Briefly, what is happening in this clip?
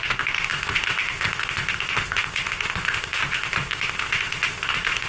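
Fast, continuous typing on a Matrix 6XV 3.0 Corsa custom mechanical keyboard with an aluminium plate and Nerrysicles franken linear switches: a dense, even stream of keystrokes with a creamy sound.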